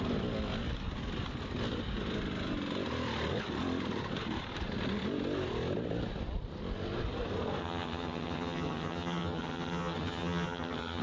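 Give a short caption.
Enduro dirt bike engines revving in uneven bursts, pitch rising and falling, as the bikes are worked up and over rock steps.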